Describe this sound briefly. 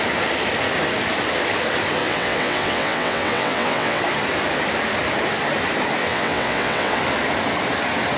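Waterfall pouring into a plunge pool: a steady, even rush of falling water.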